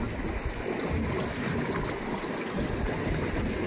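Water sloshing and lapping, with a few light knocks.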